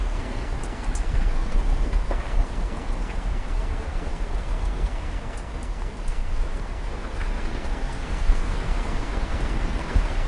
Soft Rain Loop
Light rain recorded in England. Distracting drips removed and seamlessly looped.